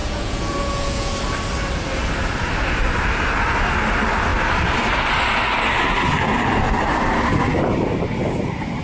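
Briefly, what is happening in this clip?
Road traffic: a car passes on the street.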